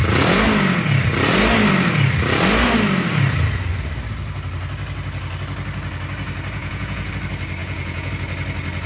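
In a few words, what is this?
motorcycle engine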